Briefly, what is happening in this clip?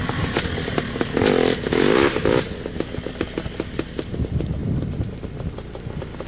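Suzuki LT500R Quadracer ATV's 500 cc two-stroke engine revving hard.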